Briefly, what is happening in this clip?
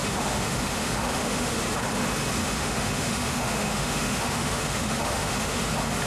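Trailer-mounted shopping-basket washing machine running with a steady mechanical drone and rushing hiss.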